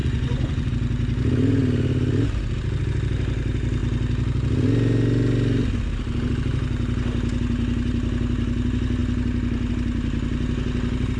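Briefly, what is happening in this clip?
Adventure motorcycle's twin-cylinder engine running steadily at low revs.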